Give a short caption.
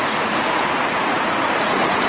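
Vintage tram running, heard from inside the car.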